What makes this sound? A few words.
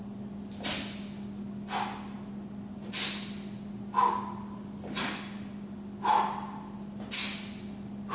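hopping person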